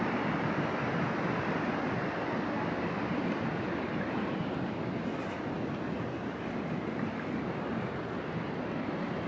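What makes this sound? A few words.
waterfall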